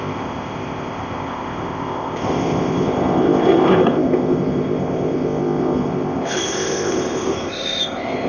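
London Underground Central Line 1992 Stock train at the platform with its equipment running. Its doors close, with a hiss about two and a half seconds in. A second sharp hiss comes about six and a half seconds in as it starts to pull away, with faint wheel squeals and a steady low hum.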